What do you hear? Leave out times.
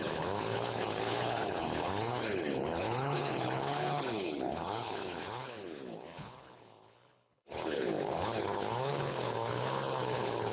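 An engine revved up and down over and over.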